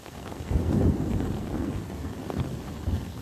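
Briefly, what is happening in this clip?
Heavy rain falling steadily in a downpour.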